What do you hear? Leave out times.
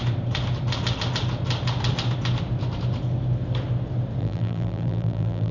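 Rapid typing on a keyboard, in several fast runs of key clicks broken by short pauses. A steady low hum runs underneath.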